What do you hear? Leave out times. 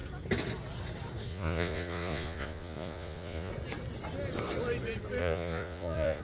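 Outdoor background rumble with scattered voices and small clicks.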